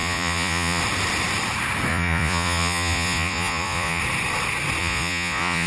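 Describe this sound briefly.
Rushing wind noise on a GoPro's microphone during wingsuit flight.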